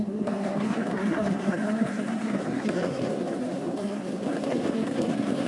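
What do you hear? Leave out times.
High-pressure water jets drumming steadily on the cab glass and bodywork of a Komatsu D155A bulldozer, heard from inside the cab.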